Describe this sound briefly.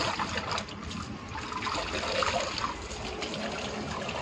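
Water splashing in a plastic tub as a rooster is washed and lifted out, with water streaming and dripping off its soaked feathers.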